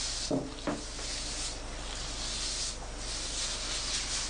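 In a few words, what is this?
shower spray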